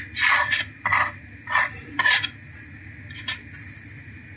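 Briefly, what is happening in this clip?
Fingers rubbing and setting rice-dough sticks down on a wooden chopping board: a few soft taps.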